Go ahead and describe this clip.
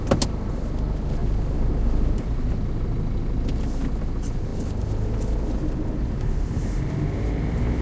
Car door open, key, engine
automobile, car, close, closing, door, drive, engine, key, motor, open, opening, vehicle